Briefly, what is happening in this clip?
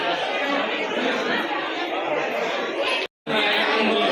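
Many people talking at once in a large, roofed hall: a steady crowd chatter with no single voice standing out.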